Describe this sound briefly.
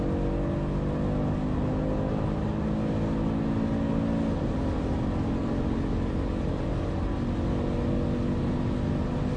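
A turbocharged performance car's engine pulling hard under full-throttle acceleration.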